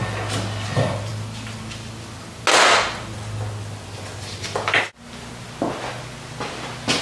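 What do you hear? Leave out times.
Metal clicks and knocks from a double cardan joint's centering yoke being handled in a steel bench vise and lifted out.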